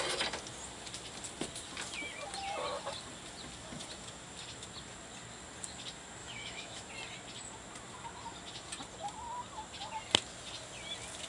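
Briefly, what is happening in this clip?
Backyard chickens clucking now and then, among scattered higher chirping calls, over a faint steady high whine.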